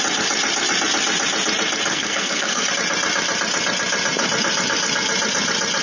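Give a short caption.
Shakti mini tractor's engine running steadily under load with a fast, even firing beat as it pulls a groundnut digger through the soil.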